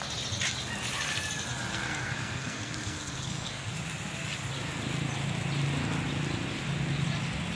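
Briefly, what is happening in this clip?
Charcoal fire under a spit-roasted whole pig crackling, with scattered small pops and clicks over a steady low background hum.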